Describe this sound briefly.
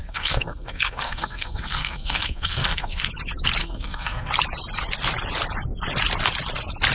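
A steady high insect chorus, with irregular wet scrapes and clicks from an African bullfrog digging through mud.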